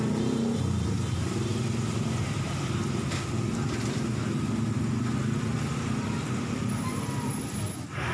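Steady low rumble of motor vehicle engines, with a sudden change in the sound shortly before the end.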